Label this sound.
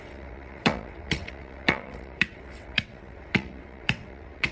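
hammer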